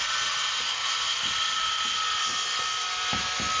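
Corded circular saw running steadily as it cuts a slot through roof sheathing, a continuous high whine with a few faint knocks.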